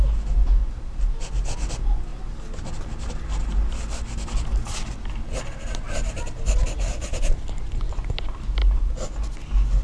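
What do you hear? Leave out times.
Graphite pencil scratching on drawing paper in runs of quick, short shading strokes, over a low rumble.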